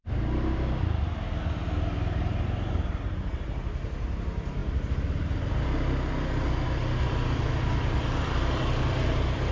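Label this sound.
motorcycle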